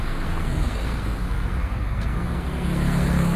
walking on the Road, Traffic Sound, Environmental sounds, Sound from various of shops and restaurants
Please turn up the volume
Binaural recordings, Zoom H4n+ Soundman OKM II
Hualien County, Taiwan, 24 February 2014